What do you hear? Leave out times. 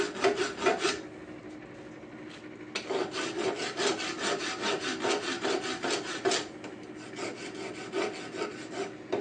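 A worn farrier's rasp being pushed in rapid scraping strokes across the edge of a rail-spike hinge, hot rasping a sharp lip down to a bevel and taking off a lot of metal.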